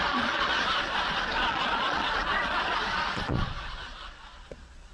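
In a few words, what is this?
audience laughter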